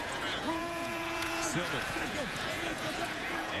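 Stadium crowd noise during a football play, with shouting voices rising out of it, one of them a long held shout about a second in.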